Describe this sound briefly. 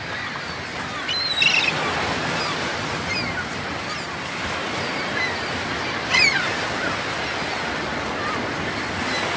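Steady wash of waves.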